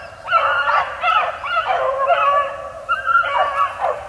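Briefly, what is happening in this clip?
Young beagles baying on a rabbit's trail, several hound voices overlapping in a continuous chorus.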